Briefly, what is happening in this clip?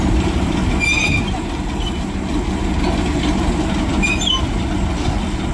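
Heavy vehicle engines idling with a steady low rumble.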